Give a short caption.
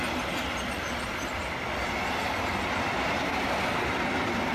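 A train running past on the railway line.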